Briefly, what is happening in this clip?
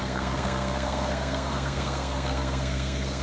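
Off-road 4x4 engine running steadily at low speed, a low, even hum with no revving.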